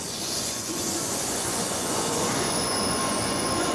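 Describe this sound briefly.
N700 series Shinkansen train rolling slowly alongside the platform as it pulls in, a continuous rumble of wheels on rail.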